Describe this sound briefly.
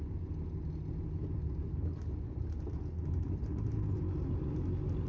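Mercedes-Benz 1620 truck's six-cylinder diesel engine pulling under load, heard from inside the cab as a steady low drone.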